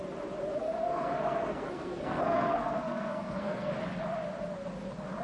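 Howling wind: a continuous moaning tone that wavers slowly in pitch, swelling briefly about two and a half seconds in.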